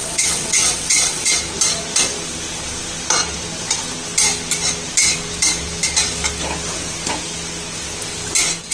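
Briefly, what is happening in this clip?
Metal spatula scooping hot oil over an aloo kachori deep-frying in a steel kadai.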